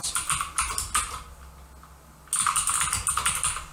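Typing on a computer keyboard to enter a short file name. There are two quick bursts of keystrokes: one in the first second and a half, then a brief pause, then another from about two and a half seconds in until near the end.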